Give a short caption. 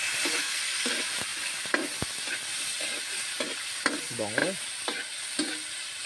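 Tomatoes, onion and garlic sizzling in a wok as they are stirred, with a metal ladle scraping and knocking against the pan.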